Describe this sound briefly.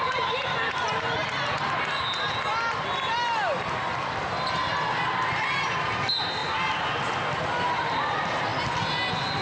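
Echoing hubbub of a large sports hall during indoor volleyball play: many voices of players and spectators, volleyballs being struck and bouncing, and several short sneaker squeaks on the court floor.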